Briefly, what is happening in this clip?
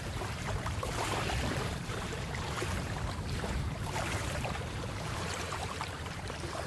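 Sea waves washing in and breaking on the shore.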